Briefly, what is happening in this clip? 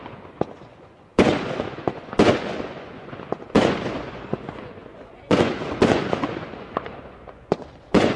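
Nico Flashbang consumer firework battery firing shot after shot.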